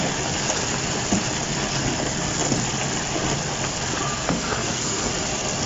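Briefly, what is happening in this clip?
Sliced chicken and mushrooms sizzling steadily in a pan, cooking in the water they have released, stirred with a wooden spatula that gives a few faint taps.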